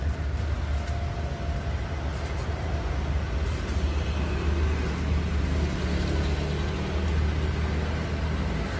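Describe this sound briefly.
Steady low rumble of road traffic, vehicle engines running nearby.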